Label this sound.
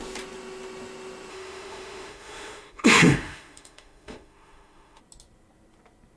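keyboard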